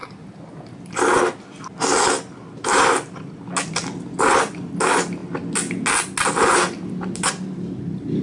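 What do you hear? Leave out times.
Spicy ramen noodles being slurped up close, in more than a dozen separate short, noisy slurps. A few are longer and louder than the rest.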